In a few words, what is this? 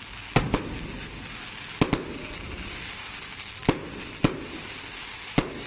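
fireworks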